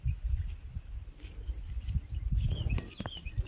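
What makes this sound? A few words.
bird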